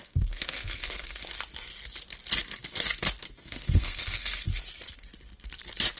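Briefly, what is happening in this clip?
Foil wrappers of Prizm basketball card packs crinkling and tearing as they are ripped open and handled, with constant crackling and frequent low bumps.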